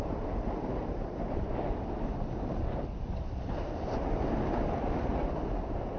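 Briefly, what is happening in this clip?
Wind rushing and buffeting over a skier's camera microphone while skiing downhill at speed, mixed with the hiss of skis sliding on packed snow.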